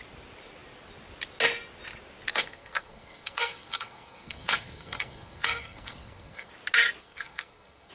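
Six sharp strikes about a second apart, each with a lighter click just before it: a tool fastening a makeshift wooden pea trellis together.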